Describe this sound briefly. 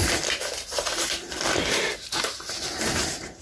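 Sheets of A4 office paper, holed and torn by bullets, handled and leafed through.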